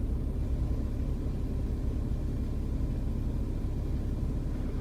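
Steady low rumble of a car idling, heard from inside the cabin while stopped in traffic.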